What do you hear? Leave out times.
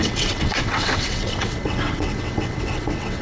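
Pencil drawing on a sheet of paper on a tabletop: faint scratching strokes.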